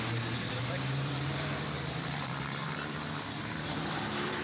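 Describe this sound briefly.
Demolition derby cars' engines revving up and down, several at once, their pitch rising and falling.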